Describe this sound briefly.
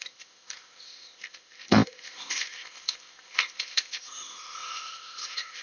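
Hands handling wires and metal terminals in a heat pump's control box.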